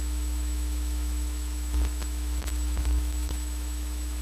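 A few sharp mechanical clicks and soft thumps from a Hitachi TRK-8240 boombox's cassette deck as its keys are worked and the cassette door opens for the tape, over a steady low hum.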